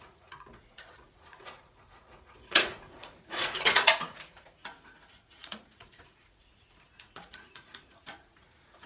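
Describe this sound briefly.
Electric thermo fan's plastic housing being handled and pushed into place against an aluminium radiator: scattered clicks and knocks.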